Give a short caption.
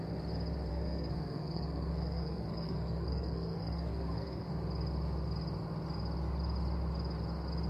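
Outdoor woods ambience: an owl hooting over a steady, rapidly pulsing high chirping that runs throughout.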